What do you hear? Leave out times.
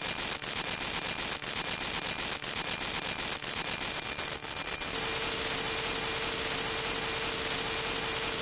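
Loud harsh static from corrupted audio data.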